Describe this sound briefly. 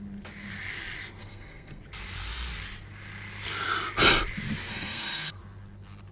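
Handheld rotary tool drilling out small air scoops in a polystyrene model kit's fuselage: a low steady motor hum with bursts of hissing as the bit cuts the plastic.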